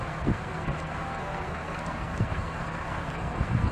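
Low steady rumble of a passenger train hauled by a ChS7 electric locomotive, receding into the distance, with a few short low thumps.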